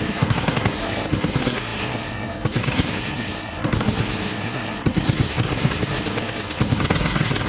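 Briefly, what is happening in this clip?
Several machine guns firing full-auto on a firing line at once. Long rapid bursts overlap into near-continuous gunfire.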